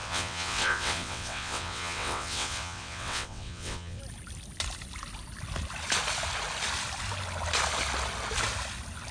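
Wet retted jute fibre bundles being handled and laid into an aluminium basin: wet slaps and rustling, with half a dozen sharper slaps spread through, the loudest about half a second in.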